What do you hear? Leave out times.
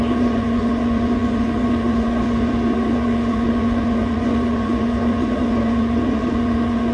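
Steady hum of an egg incubator's fan motor: one low tone with fainter higher tones above it, unchanging.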